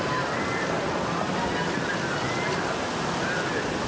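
Whitewater rapids of an artificial slalom course rushing steadily, an even wash of churning water.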